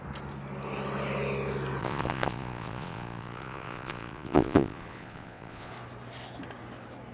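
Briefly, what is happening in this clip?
Hood release pulled.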